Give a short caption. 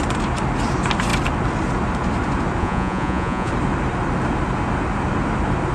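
Steady cabin noise of an Airbus A380 airliner in flight.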